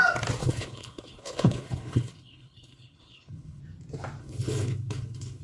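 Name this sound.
animal call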